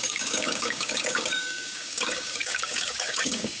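Small wire whisk stirring a thin soy-sauce mixture in a ceramic bowl: rapid, irregular clicking and scraping of the wires against the bowl, with a brief pause about halfway.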